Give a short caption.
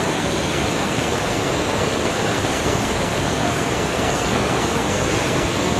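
Düden waterfall's cascade: water pouring over rocks into the pool below, a steady, unbroken rush.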